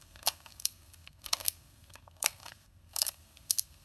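A plastic skewb puzzle being turned through the sledgehammer sequence (R' F R F'): a series of sharp clicks and clacks as its corner halves snap through each quarter-turn, spaced irregularly about half a second to a second apart.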